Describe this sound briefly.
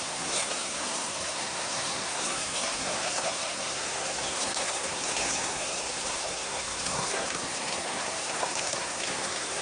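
Fast-flowing stream water running in a steady rush, with a few faint ticks and splashes here and there.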